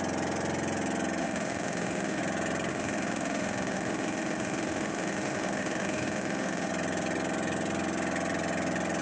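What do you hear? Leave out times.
Boat engine running steadily.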